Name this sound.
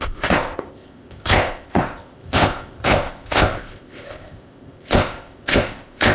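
knife chopping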